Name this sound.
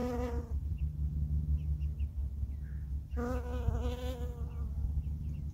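insect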